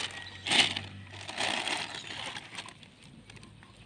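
Plastic bag rustling and crinkling as a freshly caught snakehead is pushed into it by hand. It comes in a few short bursts, loudest about a second in, then fades.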